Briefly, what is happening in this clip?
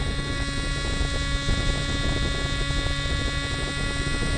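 Powered paraglider trike's engine and propeller droning steadily in flight.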